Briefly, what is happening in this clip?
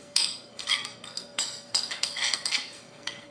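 Metal spoon scraping and clinking against white ceramic bowls as guacamole is scooped from a large bowl into a small serving bowl.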